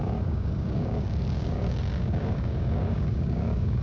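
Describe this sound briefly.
ATV engine running with a steady deep rumble.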